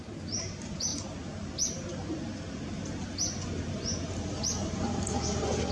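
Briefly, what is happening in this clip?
Birds chirping.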